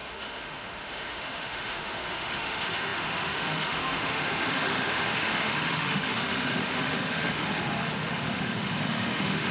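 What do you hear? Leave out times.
Trenitalia regional passenger train of coaches rolling past on the rails.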